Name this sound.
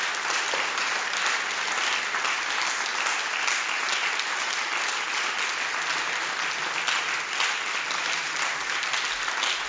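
applause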